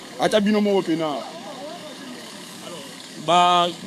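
Men's speech over steady busy-street background noise, with a lull in the middle; near the end one steady voiced note held for about half a second.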